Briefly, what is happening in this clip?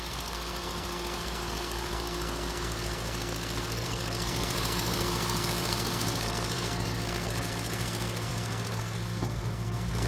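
Massey Ferguson 35's petrol/TVO engine running steadily, heard close up from the seat.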